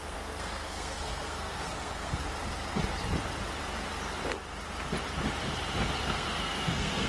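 Steady outdoor rumble of idling road traffic and wind, slowly growing louder as an electric multiple-unit train approaches, with a thin high whine creeping in near the end.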